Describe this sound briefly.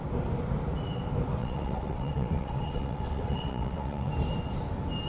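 SMRT C751B metro train running, heard from inside the car.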